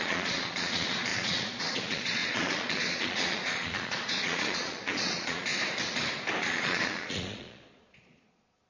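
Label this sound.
tap shoes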